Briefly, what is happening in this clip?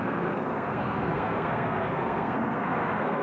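Jet noise from a Grumman F-14 Tomcat's twin engines during a banking display pass: a loud, steady rushing sound that swells and eases slightly without a break.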